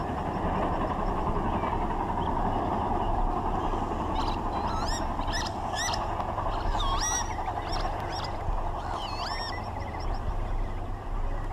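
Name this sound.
steam locomotive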